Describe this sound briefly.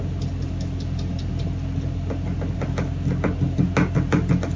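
Irregular light clicks and taps of a small plastic item being handled at the mouth of a papier-mâché model volcano.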